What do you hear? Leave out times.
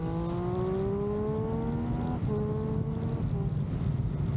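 Triumph Speed Triple 1200 RS's three-cylinder engine under spirited riding. The revs climb and fall continuously, with a few abrupt pitch changes at gear shifts.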